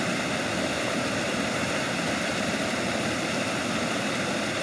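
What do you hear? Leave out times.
Mountain stream rushing over rocks.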